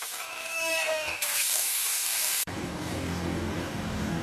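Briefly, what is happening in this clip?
Cordless drill driving screws up into a fibre-cement ceiling board in short bursts, its motor whine rising and falling.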